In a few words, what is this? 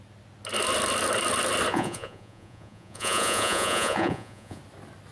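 sewing machine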